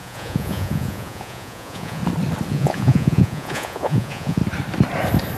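Footsteps on a hard floor: a run of irregular low knocks starting about one and a half seconds in, as a person walks up to the front of a lecture hall. A man's voice begins right at the end.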